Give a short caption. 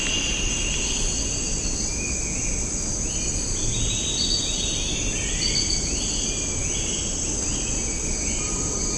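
Rainforest insect chorus: steady high-pitched trilling with a pulsing buzz beneath it through most of the stretch.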